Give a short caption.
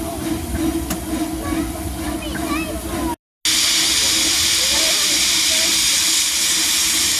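Small 12-inch-gauge steam locomotive hissing steam.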